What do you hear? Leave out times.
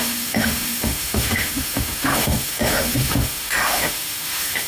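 A metal spoon scraping and knocking against a hammered metal kadhai, stirring minced buffalo meat frying in it over a steady sizzle. The meat is at the dry-frying stage, its water cooked off.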